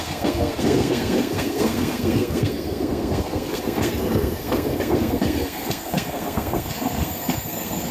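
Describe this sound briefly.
Passenger train running along the track, heard from inside a moving carriage: a steady rumble with wheels clattering over the rails.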